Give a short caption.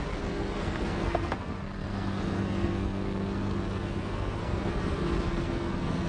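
Cars driving at freeway speed heard from inside a car's cabin: steady road and wind noise with engine notes that hold and shift in pitch as the cars accelerate and cruise.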